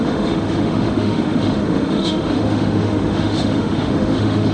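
Steady engine and tyre noise of a car driving along a street, heard from inside the cabin, with a low hum underneath and faint short high chirps here and there.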